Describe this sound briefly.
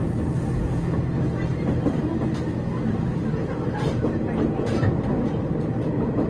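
Diesel railcar running along the line: a steady engine drone under the rush of the moving train, with clicks from the wheels crossing rail joints.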